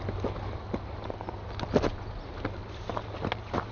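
Scattered light knocks and taps from scrambling and handling on the rocks at the river's edge while a trout is landed by hand, over a steady low rumble of outdoor background noise.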